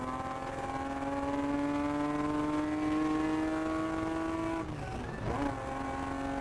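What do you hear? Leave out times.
Supercharged M50 straight-six of a BMW E36 325i Compact, heard from inside the cabin, accelerating under load with its note rising slowly and steadily.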